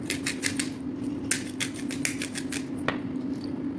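Hand pepper grinder being twisted: a quick run of dry clicks, a second run about one and a half seconds in, and one last click near the end. A steady low hum runs underneath.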